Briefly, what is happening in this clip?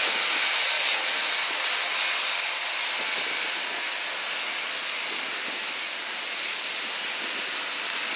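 Road traffic: a lorry driving away.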